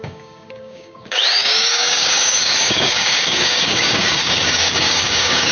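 Handheld electric angle grinder switched on about one and a half seconds in. Its whine rises as the disc spins up, then it grinds steadily and loudly on the steel of a car chassis member and its welded patch plate.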